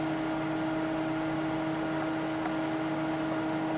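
Steady electrical hum with a faint hiss, broken only by a few very faint ticks.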